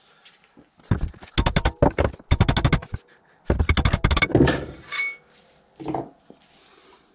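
Hammer tapping rapidly on the end of a driveshaft to knock a fitted part off it: two quick runs of sharp metal taps, then a couple of lighter knocks.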